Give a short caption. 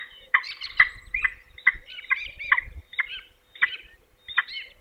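Peregrine falcon calling at the nest.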